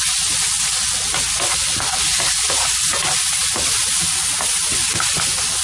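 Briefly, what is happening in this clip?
Sliced carrots, mushrooms and onion sizzling in oil in a nonstick frying pan, stirred with a silicone spatula. A steady frying hiss runs under scattered light clicks and scrapes of the spatula against the pan.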